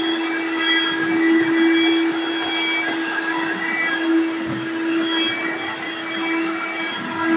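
Red corded stick vacuum cleaner running as it is pushed across a hardwood floor: a steady motor hum with a fluttering higher whine above it.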